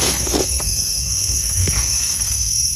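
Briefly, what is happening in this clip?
Steady high-pitched drone of forest insects.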